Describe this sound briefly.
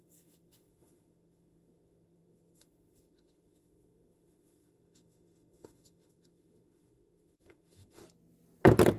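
Handling noises from threading a new starter rope into a generator's recoil starter: scattered rustles, clicks and knocks.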